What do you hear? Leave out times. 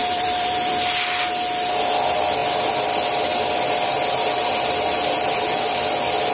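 Small electric air pump running steadily with a whining hum and rushing air, inflating a vinyl inflatable chair.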